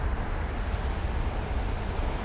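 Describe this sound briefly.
Steady low rumble and hiss of a long station escalator running, heard while riding it up.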